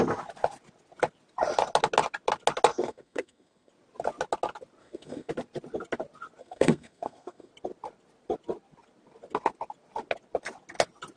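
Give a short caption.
Irregular small clicks, taps and scraping from a small screwdriver, tweezers and tiny metal latch parts and screws being worked on a wooden box lid, with a few longer spells of rustling from gloved hands.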